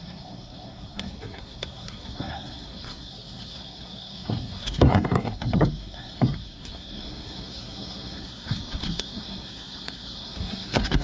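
Trouser fabric rubbing and brushing against the camera, with a few loud scuffs about four and a half to six and a half seconds in and again near the end, over a steady high-pitched insect drone.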